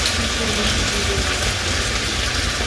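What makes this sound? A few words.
frying vegetables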